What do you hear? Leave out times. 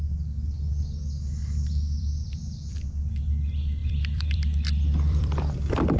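Hands unhooking a small sunfish right at the microphone of a head-mounted camera.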